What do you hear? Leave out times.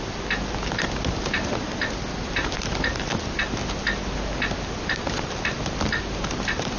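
Chinese dwarf hamster chewing a fresh green leaf: rapid, irregular tiny crunching clicks from its teeth biting through the leaf.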